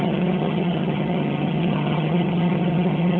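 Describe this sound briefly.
Steady electrical hum made of several fixed tones, low in level.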